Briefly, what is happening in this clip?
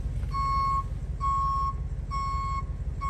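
Dodge Ram 5500 wrecker reversing.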